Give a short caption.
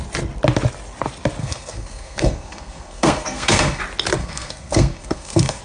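Pink fluffy slime being squeezed and stretched by fingers, with sticky crackling and popping as air pockets in it burst.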